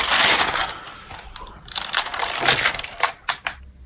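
Paper rustling as stamp album pages and a thin translucent interleaving sheet are turned by hand. A louder rustle comes in the first second, followed by a few quieter crackles.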